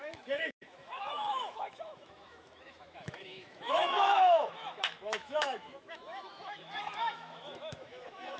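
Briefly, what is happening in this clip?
Football players shouting and calling to each other on the pitch.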